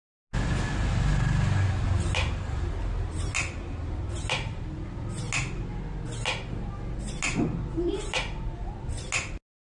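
A wall switch clicking eight times, about once a second, as a micro servo flips it back and forth between on and off, over a low background hum.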